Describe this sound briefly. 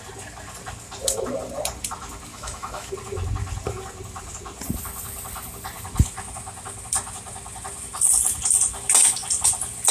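Garlic frying in hot oil in a wok.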